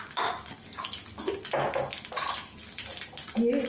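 Black mustard seeds sizzling in hot oil in a small tempering pan, with irregular crackles and pops.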